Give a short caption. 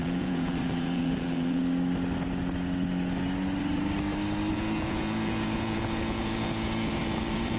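Paramotor engine and propeller droning steadily in flight.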